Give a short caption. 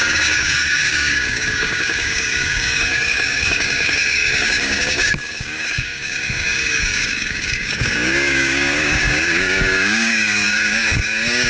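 1975 Kawasaki KX400's two-stroke single-cylinder engine under race throttle, its pitch rising and falling again and again, with sharp knocks and clatter from the bike over the rough track.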